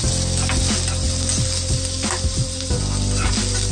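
Sliced onions sizzling as they fry in oil in a steel kadhai. They are being stirred, with a few short knocks against the pan.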